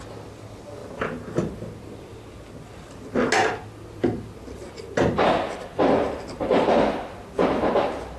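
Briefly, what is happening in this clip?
Metal clamps clattering and clicking in irregular bursts as they are set and tightened onto a wooden boat plank.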